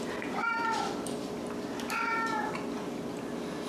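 Pet cat meowing twice, faintly, each meow rising and falling in pitch.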